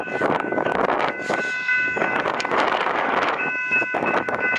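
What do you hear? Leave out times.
Diesel freight locomotive air horn sounding a multi-note chord in two long blasts.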